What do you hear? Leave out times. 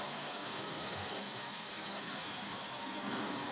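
Air hissing steadily out of the bleed valve on a cast iron radiator as the drained hot-water heating system refills, purging the air before water reaches the vent.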